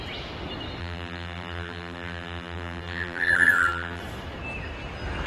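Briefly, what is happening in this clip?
Wild birds calling in the bush over a steady low background hiss: faint, thin calls throughout.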